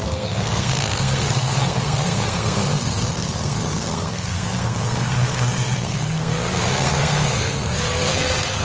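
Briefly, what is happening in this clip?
Several demolition derby compact cars' engines running hard and revving up and down together, unmuffled, with occasional crunching hits as cars ram each other.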